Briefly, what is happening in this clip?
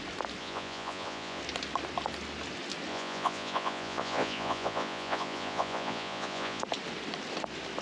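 Rain falling steadily, a soft even hiss with irregular sharp taps of single raindrops striking close by.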